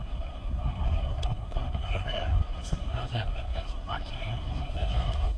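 Wind buffeting the microphone over the steady drone of a motorboat's engine, with people laughing and talking.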